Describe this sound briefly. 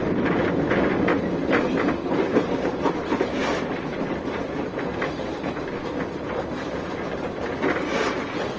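A 1920 switcher steam locomotive rolling along the track, heard from its front pilot.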